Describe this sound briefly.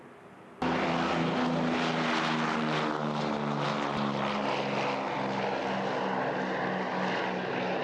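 Propeller-driven piston aircraft engines of WWII P-38 Lightning fighters running, heard on an old film soundtrack.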